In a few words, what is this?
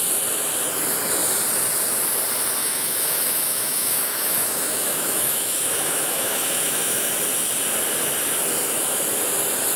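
torch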